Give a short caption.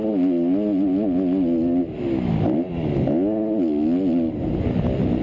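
Motocross bike engine heard up close from on board, revving hard and falling back again and again as the rider accelerates, shifts and rolls off through the ruts and jumps.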